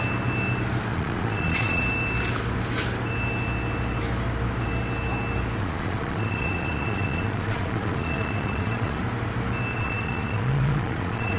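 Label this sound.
medical alarm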